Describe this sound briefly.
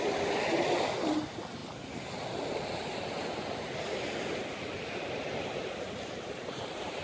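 Small Gulf of Mexico waves breaking and washing up on the beach.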